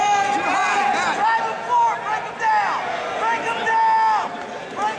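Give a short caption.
Spectators shouting at a wrestling bout: loud, high-pitched yells from several voices overlapping, with crowd noise behind.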